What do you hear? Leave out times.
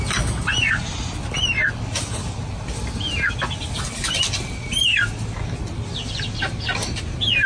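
Young chickens, two-month-old chicks, peeping over and over.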